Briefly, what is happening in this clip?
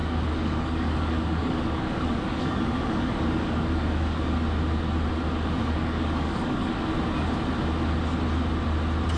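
Steady flight-deck noise of a Boeing 737-800 in flight: a constant drone of airflow and engines with a strong low hum.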